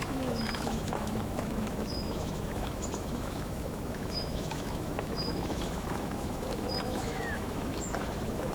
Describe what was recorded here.
cracking ice-sheets, voices of promenaders, the city, the country & me: february 12, 2012